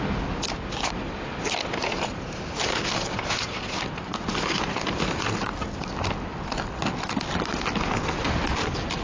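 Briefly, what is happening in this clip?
Rustling and crinkling of sheeting being handled, with many sharp clicks.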